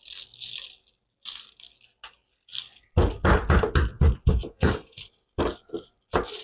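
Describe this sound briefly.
Black-gloved hands patting dry rub onto a raw meatloaf.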